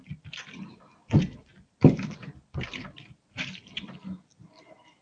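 Kitchen handling sounds as a lemon is cut and juiced by hand: a few irregular knocks and scrapes with quiet rustling between.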